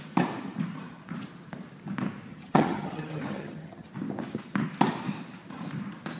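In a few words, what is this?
tennis ball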